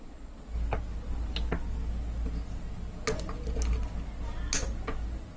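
Scattered clicks and light knocks of small tools and parts being handled on a wooden workbench over a low rumble, with the sharpest click about three-quarters of the way through.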